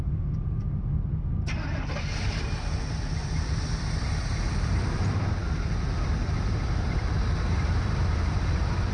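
A 1986 Chevrolet truck's carbureted gasoline engine running steadily with the hood open, just after being brought back from a no-spark condition, its cylinders still a little flooded from long cranking. A sharp click comes about a second in, after which the running sounds brighter and fuller.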